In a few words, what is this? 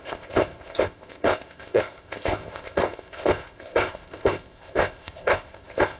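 knife chopping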